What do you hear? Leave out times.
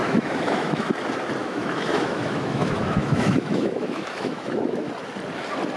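Pool water sloshing and lapping against concrete walls, churned up by California sea lions swimming fast: a steady, irregular splashing wash.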